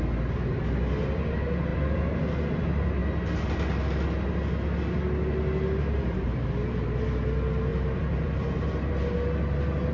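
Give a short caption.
Scania L113CRL bus's rear-mounted straight-six diesel engine, heard from inside the passenger cabin, pulling away and accelerating.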